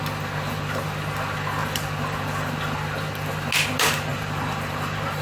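Two sharp plastic clicks about a quarter of a second apart, a little past the middle, as the 3D-printed ABS battery clip holding a sealed lead-acid battery is pushed and snapped onto the pole. A steady low hum runs underneath.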